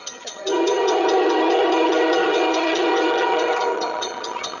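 CN locomotive air horn sounding one long, steady chord for about three seconds, starting under a second in: the train whistling for the grade crossing as it approaches. Level-crossing warning bell ringing with rapid, even dings throughout.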